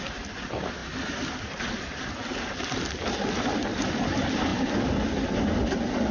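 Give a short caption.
Dog sled runners hissing and scraping over snow as a husky team pulls the sled, with wind rumbling on the microphone.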